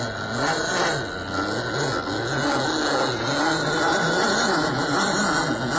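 MN86K radio-controlled crawler's electric motor and geared drivetrain whining as it climbs through mud, the pitch rising and falling over and over as the throttle is worked, over a steady higher whine.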